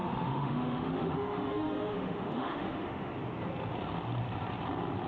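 Monster truck engine revving as the truck drives, its pitch rising and falling with the throttle over a steady background din.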